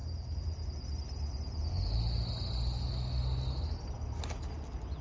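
Steady, high-pitched chirring of insects, shifting in pitch for a couple of seconds in the middle, over a low steady rumble of wind or distant traffic. There is one light click about four and a half seconds in.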